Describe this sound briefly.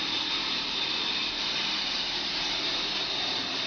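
Table band sawmill running and ripping lengthwise through a log, its vertical blade cutting the wood; a steady, even sound with a constant high tone.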